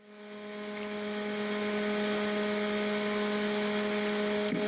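Steady electrical hum, a low buzzing tone with a stack of overtones, fading in over the first couple of seconds and then holding steady. A faint click comes near the end.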